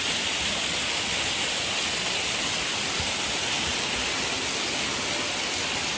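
Small hailstones falling heavily and pelting the ground and garden, a dense, steady hiss with no letup.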